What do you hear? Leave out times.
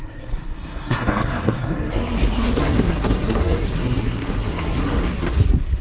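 Wind buffeting an action camera's microphone as a mountain bike is ridden down a dirt trail, a steady low rumble with scattered sharp knocks and rattles from the bike going over bumps.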